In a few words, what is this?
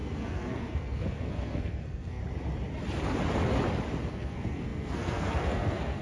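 sea waves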